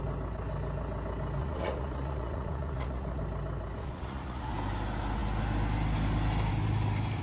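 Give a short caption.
A diesel engine idling steadily, with a few sharp metal clinks from hitch and hose work at the back of a tractor.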